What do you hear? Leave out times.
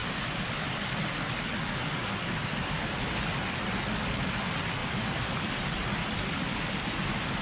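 Water from a wall fountain pouring down and splashing in a steady, unbroken rush.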